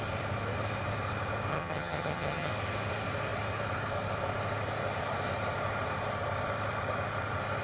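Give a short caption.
Large four-wheel-drive tractor's diesel engine running steadily under load while it pulls a SWECO 900 drag disc harrow through the soil, with a thin steady high whine over the engine drone.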